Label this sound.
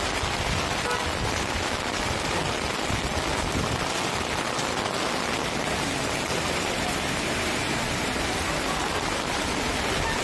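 rain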